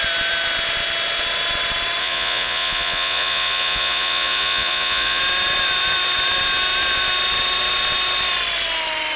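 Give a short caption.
Electric motor, gears and rotor of an MJX F45 RC helicopter, heard up close as a loud, steady high whine.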